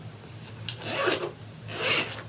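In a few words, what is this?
zipper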